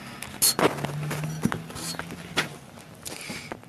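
Handling noise: scattered knocks and clicks with scuffing steps as the camera phone is moved and set in place, with one sharp click about one and a half seconds in.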